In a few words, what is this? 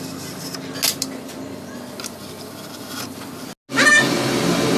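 angle grinder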